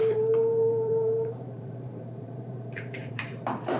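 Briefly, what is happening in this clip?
Packaging crinkling and rustling in two bursts as it is handled.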